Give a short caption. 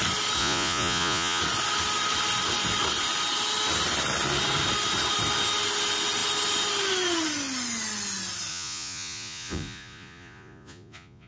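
Handheld electric mixer with wire beaters running steadily, whisking a batter of egg yolks, flour, milk and oil.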